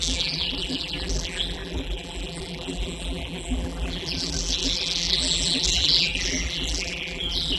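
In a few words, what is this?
birds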